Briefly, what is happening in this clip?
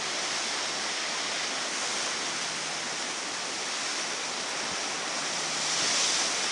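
Ocean surf breaking against big rocks at the foot of a sea cliff.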